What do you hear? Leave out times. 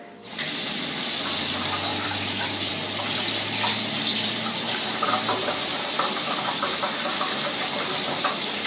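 Single-lever bathroom faucet running steadily into a ceramic vessel sink, the stream splashing over a baby's hands.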